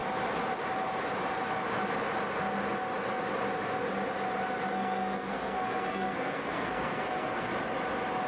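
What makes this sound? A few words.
passenger train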